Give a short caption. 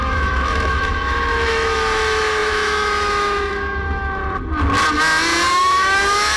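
Aston Martin DB9's V12 engine, fitted with equal-length headers, sports catalysts and a performance exhaust, heard close to the tailpipes as the car accelerates away. The revs climb in long sweeps, broken by a few short dips where it changes up a gear.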